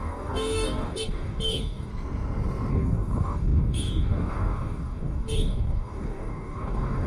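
Riding noise from a moving Aprilia SR 160 scooter: a steady low rumble of wind and engine. A vehicle horn beeps in short toots, three in quick succession about half a second in, then two single toots later.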